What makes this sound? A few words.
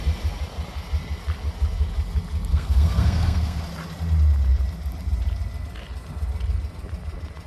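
truck engine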